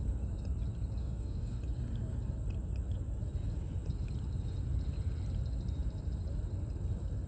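Steady open-river ambience: a constant low rumble with a continuous high-pitched insect drone, and a few faint ticks.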